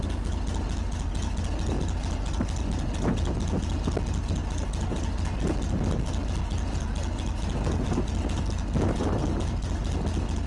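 Tiger I tank's Maybach V12 petrol engine running steadily at idle.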